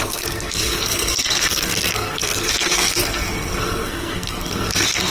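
Thick coconut milk being poured into a pan of fried masala, with uneven splashing and liquid sounds as it pools among the onions and tomatoes.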